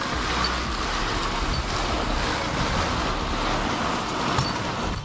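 Diesel engine of heavy machinery running steadily under work, a dense even rumble and roar.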